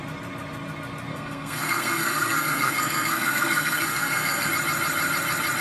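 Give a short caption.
Metal lathe running while a boring bar cuts inside the cast aluminium compressor housing of a BMW N54 turbo, throwing stringy chips.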